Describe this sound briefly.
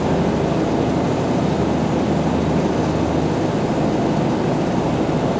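Small tour boat under way, its engine running with a steady low drone over the constant rush of water along the hull, heard from inside the cabin.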